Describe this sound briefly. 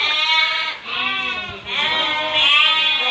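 A flock of sheep bleating, many calls overlapping almost without pause.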